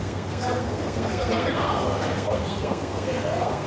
Soundscapes > Urban
AMBTran Trainstation GILLE VIENNA ZoomH3VR 2026-01-12 BFormat 5.6 16
3d, ambisonics, announcement, people, public, trainstation